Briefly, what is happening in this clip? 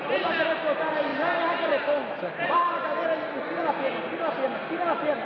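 Several people's voices overlapping without a break, talking and calling out, too indistinct to make out words.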